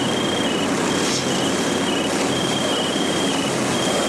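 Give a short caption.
Loud, steady rushing noise at a building fire, with water from fire hoses spraying onto the burning structure. A thin, high whine cuts in and out over it.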